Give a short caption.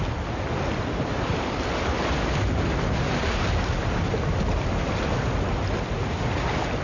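Ocean waves splashing onto a shore.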